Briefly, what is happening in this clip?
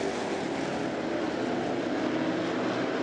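A pack of dirt-track stock cars racing, several engines running hard together. Their notes rise and fall as the cars pass through the turns and down the straights.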